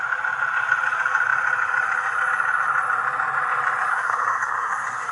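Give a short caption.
HO-scale model diesel locomotive and hopper cars rolling along the track, a steady whirring and rattling of motor, gears and wheels that swells as the train comes close and eases off as it passes.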